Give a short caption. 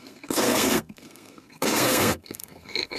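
Close-miked eating of fried noodles.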